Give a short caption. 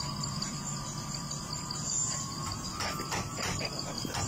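Steady high chirring of insects.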